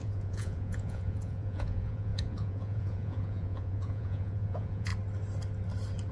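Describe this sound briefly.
Close-miked chewing of saucy instant noodles: soft wet clicks and smacks repeating.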